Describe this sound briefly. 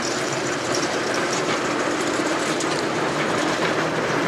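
Class 09 diesel-electric shunter 09017 running along the yard track, its diesel engine humming steadily and growing louder as it comes past close by, with the wheels clicking on the rails.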